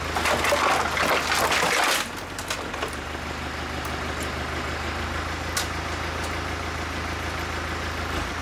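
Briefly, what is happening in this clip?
Ford 5000 tractor engine running steadily as the front-loader grapple takes up a stack of old wooden boards.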